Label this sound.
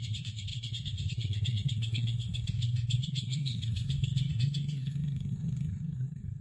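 lovebird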